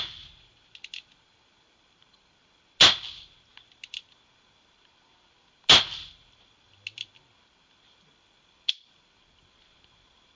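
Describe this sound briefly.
Colt 1860 Army .44 cap-and-ball revolver firing black-powder loads.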